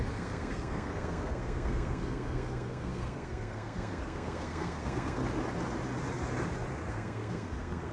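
Sea waves surging and washing over shore rocks, with wind blowing across them and a steady low hum underneath.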